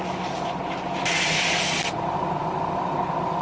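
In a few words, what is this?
airbrush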